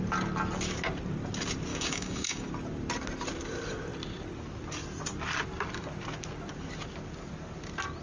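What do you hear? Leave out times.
Light metallic clinks and knocks, irregular and scattered, as a wire grill rack is handled and set on a clay charcoal stove.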